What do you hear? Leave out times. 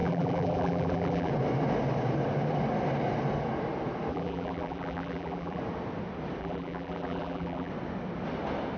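Tokyo Metro 08 series electric train pulling out of an underground station and running past the platform.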